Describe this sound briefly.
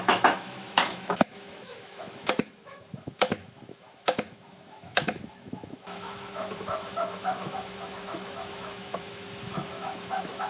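Hammer taps on a pine board frame, coming in quick clusters of many knocks, with a few single sharp knocks later on.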